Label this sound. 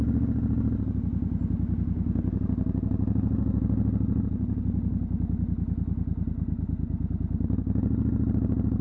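motorcycle engine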